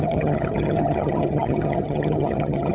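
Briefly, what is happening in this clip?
Scuba diver breathing through a regulator underwater.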